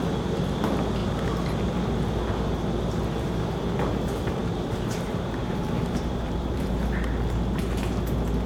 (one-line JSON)
{"title": "Garzweiler, coal mining tipple", "date": "2011-10-03 14:30:00", "description": "Garzweiler, brown coal mining area", "latitude": "51.07", "longitude": "6.55", "altitude": "58", "timezone": "Europe/Berlin"}